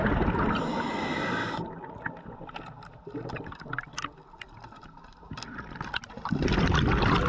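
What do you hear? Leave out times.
Underwater reef sound.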